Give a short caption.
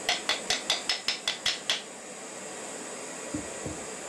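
Light handling clicks and knocks.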